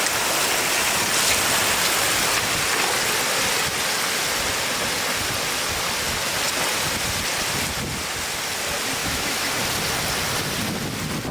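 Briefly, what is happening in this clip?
Steady rush of shallow floodwater pouring across a road and spilling over its edge into a field.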